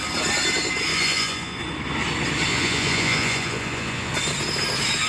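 Freight train's wagons rolling past close by: a steady rumble and rapid clatter of steel wheels on the rails, with thin high-pitched wheel squeal over it.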